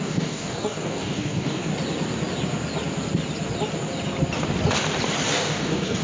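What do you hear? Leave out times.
Open rice-field ambience: a steady low rumble under a constant high insect whine, with many short falling chirps of small birds.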